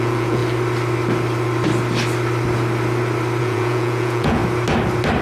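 Power hammer's motor humming steadily while the ram sits idle, then, about 4.3 s in, the ram begins striking a hot Damascus billet, about three blows a second, to forge-weld the stacked bars into one.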